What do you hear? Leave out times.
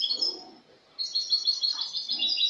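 European goldfinch (Spanish jilguero) singing two fast phrases of rapid, repeated high twittering notes.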